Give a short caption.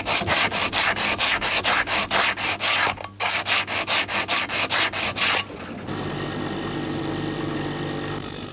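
Hand abrasive work on the knife: fast, even back-and-forth rubbing strokes of sandpaper or a file.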